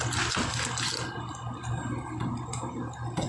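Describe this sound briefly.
Plastic-wrapped packs of frozen hotdogs being handled: a few sharp crinkles and clacks of stiff plastic packaging.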